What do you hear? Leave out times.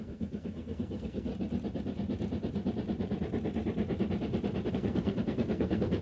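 Stanier 8F 2-8-0 steam locomotive working hard with a goods train. Its exhaust beats come in a rapid, even rhythm and grow steadily louder as it approaches.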